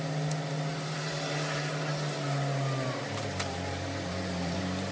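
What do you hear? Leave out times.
Bobcat E10 mini excavator's small diesel engine running under hydraulic load as it digs.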